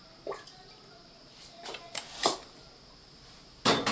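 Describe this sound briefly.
A few faint light clicks of grasshoppers being turned by hand on a metal baking tray.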